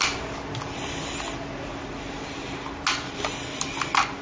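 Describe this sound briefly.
A few sharp plastic clicks and faint handling noise as the detachable microphone's plug is twisted in its locking socket on the EKSA E900 Pro gaming headset's earcup.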